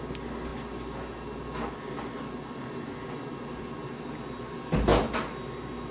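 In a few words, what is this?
room tone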